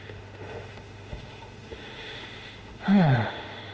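Steady low room hiss, broken about three seconds in by one short vocal sound from a man that falls in pitch.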